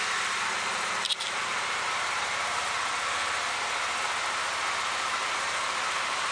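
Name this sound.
motorcycle engine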